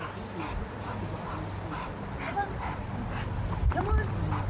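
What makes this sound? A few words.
dog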